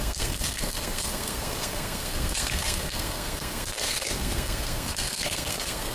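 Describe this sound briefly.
Foil wrapper of a Topps baseball card pack crinkling and tearing as it is ripped open by hand, in a series of short crackly bursts.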